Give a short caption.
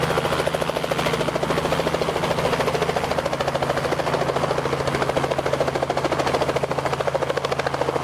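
Robinson R44 helicopter running at flight rotor speed, its rotor beat and piston engine loud and steady, as it lifts off the lawn and flies overhead.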